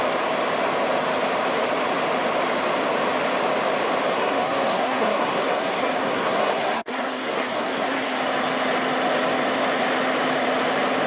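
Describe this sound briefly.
Fire truck engines running.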